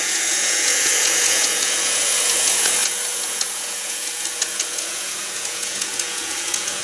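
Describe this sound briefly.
KATO N-gauge 787 series model train running on its track: a steady whirring hiss from the small electric motor with many light clicks of the wheels over the rail joints. It grows louder as the train comes closer.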